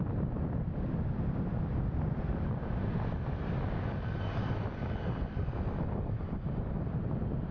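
Wind buffeting the microphone over the steady rumble of a vehicle moving through city traffic, with a faint high tone about halfway through.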